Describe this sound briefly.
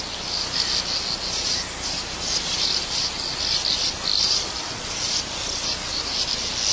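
Sand martins twittering at their nesting colony: faint, high, scratchy chirrs in irregular overlapping bursts.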